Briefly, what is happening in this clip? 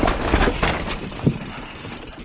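Mountain bike riding down a rough forest trail: tyres rolling over dirt, roots and rocks, with the bike rattling and knocking on impacts and the rear hub's freewheel ticking while coasting.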